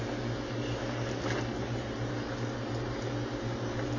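Cream sauce simmering in a skillet: a steady, even hiss with a low hum underneath.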